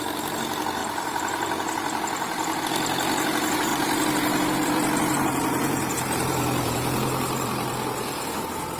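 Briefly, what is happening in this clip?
Belarus 510 tractor's diesel engine running steadily while pulling a tine cultivator through a field.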